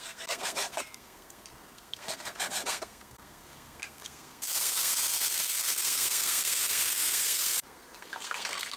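Cleaver strokes on a wooden chopping board as beef intestine is cut into sections, in two short runs. Then comes a loud, steady hiss lasting about three seconds that stops abruptly.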